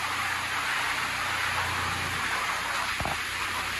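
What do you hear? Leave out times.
Water spraying and splattering steadily over a car's body inside a Mark VII SoftTouch XT automatic car wash, with a low machine hum that comes and goes.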